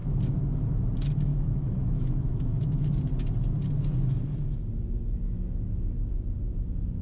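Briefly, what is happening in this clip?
A vehicle's engine running with a steady low rumble.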